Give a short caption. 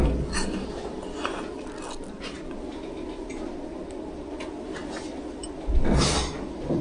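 Small tabletop handling sounds: light clicks and taps of fingers and a wooden pick against a ceramic plate.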